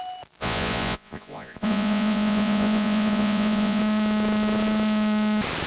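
Steady electrical buzz on the FPV video downlink's audio, starting abruptly about one and a half seconds in, with a short beep and a burst of radio static before it. Near the end the buzz breaks for a moment into a burst of static as the video signal breaks up.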